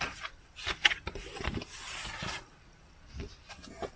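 Paper record sleeve and card handled: faint rustling with a few light clicks, and a short sliding rustle about two seconds in.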